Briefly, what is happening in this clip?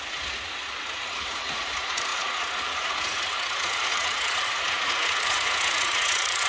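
H0 scale model train running on the track, a steady rumble and rattle of motor and wheels that grows louder as it approaches.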